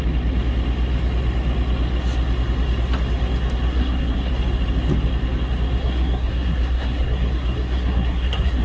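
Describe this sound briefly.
Hydraulic excavator's diesel engine running steadily beside the log car, a low even drone with a fast regular pulse.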